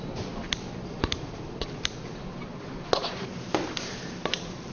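Kitchen scissors snipping through a bowl of shredded seasoned chicken: short, sharp snips at an uneven pace, about two a second, over a steady low kitchen hum.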